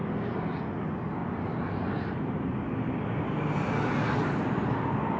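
Road traffic: the steady noise of cars and motorcycles driving past, swelling a little about three and a half seconds in as a vehicle goes by.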